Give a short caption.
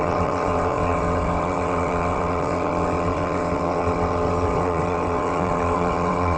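Air compressor running steadily with a constant hum, feeding air to a paint spray gun.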